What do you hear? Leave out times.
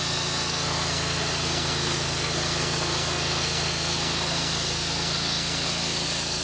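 Portable band sawmill running, its engine working steadily while the band blade saws lengthwise through a log.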